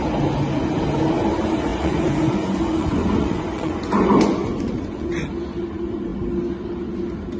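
A London Underground Piccadilly line 1973 Stock train pulling out of the platform and running into the tunnel, a steady rumble that drops a little over the last couple of seconds, with a brief thump about four seconds in.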